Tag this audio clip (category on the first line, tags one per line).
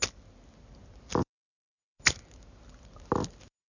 Sound effects > Other
jello
slime
squelch
wet